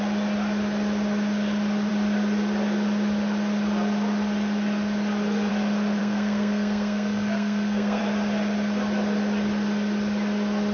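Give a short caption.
Steady machine hum: a strong unchanging low tone with fainter higher tones over a light hiss.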